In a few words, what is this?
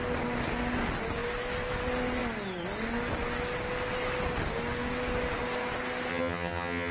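string trimmer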